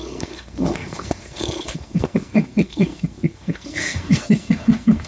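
Domestic cat purring close up in a fast run of short, low pulses, about five a second, starting about two seconds in and growing louder toward the end.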